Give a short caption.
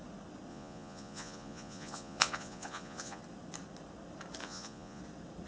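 Origami paper being folded and creased by hand: faint rustling and scraping of the paper, with scattered crisp crackles as folds are pressed.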